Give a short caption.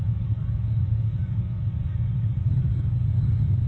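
Loud, steady low rumble of wind buffeting an outdoor microphone.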